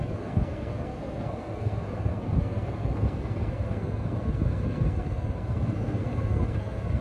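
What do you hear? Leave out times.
Farm tractor's diesel engine running steadily at low revs, with waves breaking in the surf around it.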